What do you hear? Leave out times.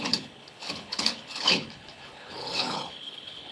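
Hammer striking the wooden frame of a panel-board box set into a brick wall.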